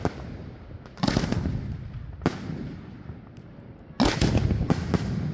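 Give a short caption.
Aerial firework shells bursting overhead in a long string of sharp, echoing bangs.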